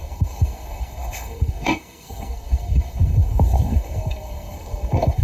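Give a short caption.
Sandwich-making handling sounds: soft low thumps and light taps as a spoon spreads a mayonnaise vegetable filling on bread slices on a china plate and a slice of bread is laid on top by hand.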